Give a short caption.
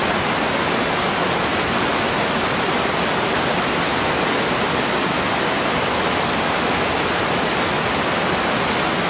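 Small river waterfall cascading over rocks, with the river running over shallows: a steady, even rush of water that does not change.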